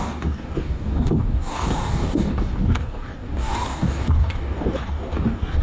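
A small fishing boat at sea: wind buffeting the microphone over a steady low rumble, with scattered knocks on the boat.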